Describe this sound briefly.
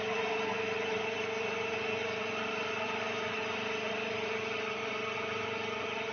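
Anchor drilling rig's drive motor running steadily as it turns the drill rod into the slope: a constant hum with one steady whining tone.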